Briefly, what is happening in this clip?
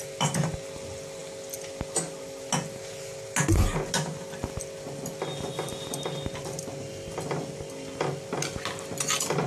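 Spatula scraping and knocking against a metal kadhai as cauliflower keema with peas is stirred, with a light sizzle from the hot pan. The scrapes and clicks come irregularly.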